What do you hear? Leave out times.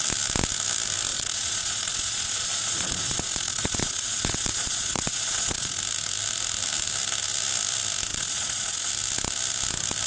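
MAG (gas metal arc) welding arc running steadily on a vertical-up butt weld in 12 mm steel plate: a continuous frying crackle peppered with many small spatter clicks.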